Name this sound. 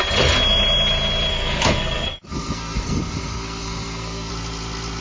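excavator engine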